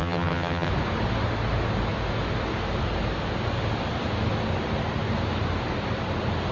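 Steady rushing noise, an even hiss with a low rumble underneath.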